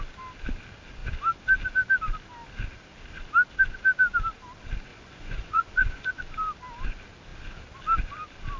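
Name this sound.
footsteps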